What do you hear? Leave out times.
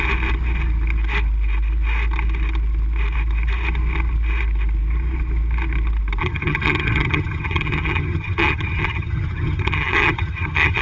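ATV engine running steadily as the quad rides along a rough dirt trail, a continuous low drone mixed with frequent small knocks and rattles from the bumpy ride.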